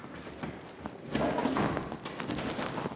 Poznan, Piatkowo district, ul. Mateckiego - forgoten phone
forgot the phone was still in recording mode and left it in the pocket. mic rubs against the fabric and picks up all kinds of rustle. sounds from outside of the pocket heavily distorted. walking across the corridor, opening door.
Polska, European Union, 4 January 2013